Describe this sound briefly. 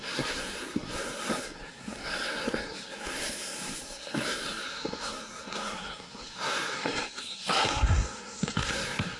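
Footsteps of a person walking on stone paving, a string of irregular scuffs and knocks close to the microphone.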